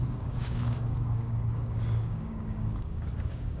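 A steady low engine hum runs throughout. About half a second in there is a brief rustle, like a plastic bag being handled.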